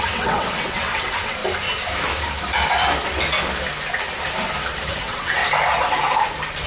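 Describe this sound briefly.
Dishes and metal cutlery clattering and clinking now and then.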